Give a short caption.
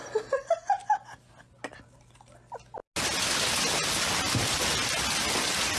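A dog howling along in a long, wavering howl.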